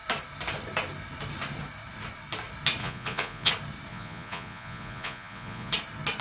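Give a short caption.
Metal spoon clinking and scraping against a china plate in irregular clicks.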